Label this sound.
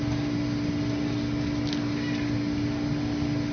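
machine hum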